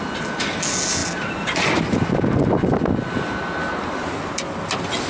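Automatic sliding doors of a 1989 SEMAG elevator closing, with a rattling run about one and a half seconds in that lasts a second and a half, then two short clicks about four and a half seconds in. A steady background hum runs underneath.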